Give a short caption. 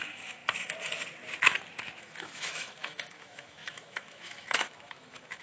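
Sheet of plain white paper rustling and crinkling as hands fold it and press the creases flat: faint scattered rustles with a few sharper crackles.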